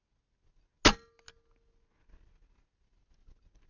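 Evanix Cloud Ultra .25 semi-automatic PCP air rifle firing a single shot about a second in: a sharp crack with a short ringing tone after it, followed by a fainter click.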